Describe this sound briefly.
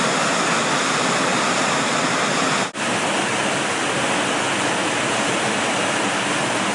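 Tannery Brook's waterfall rushing, a loud, steady hiss of falling water.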